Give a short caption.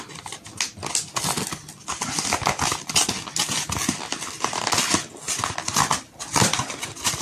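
Cardboard mailer envelope being pulled and torn open by hand.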